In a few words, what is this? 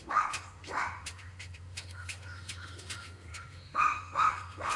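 cockatoo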